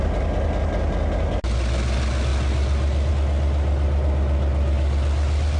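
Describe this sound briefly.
Diesel locomotive engine running with a steady low drone.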